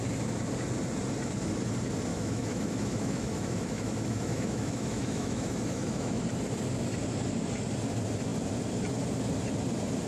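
Schelling panel saw running: a steady, even machine rumble with a constant high hiss over it and no distinct strokes or impacts.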